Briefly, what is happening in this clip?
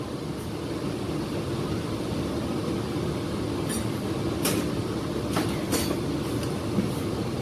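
Cooking at a pot: a steady low rumble.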